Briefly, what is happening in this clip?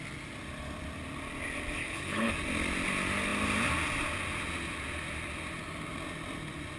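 Motocross bike engine ridden hard.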